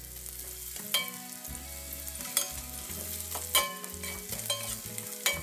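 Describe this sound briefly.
Sliced onion frying and sizzling in hot oil with ginger and garlic in a metal pot. A metal ladle stirs it, scraping and clinking against the pot many times.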